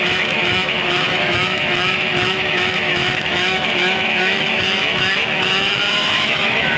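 Several motorcycle engines revving hard together, held at high revs in a loud, steady, unbroken wall of sound.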